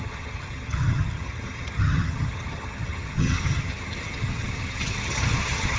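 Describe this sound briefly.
Whitewater rapid rushing around a kayak as it is paddled through the waves, with repeated low thumps.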